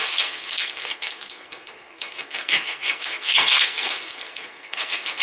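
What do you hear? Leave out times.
Dry, papery onion skin crackling as it is peeled off by hand.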